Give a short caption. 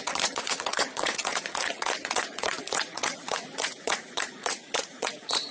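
Hands clapping.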